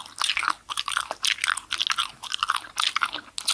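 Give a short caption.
Hair being handled and smoothed close to the microphone.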